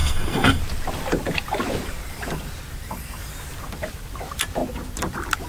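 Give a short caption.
Water lapping and slapping against a small boat's hull, with scattered small knocks and clicks.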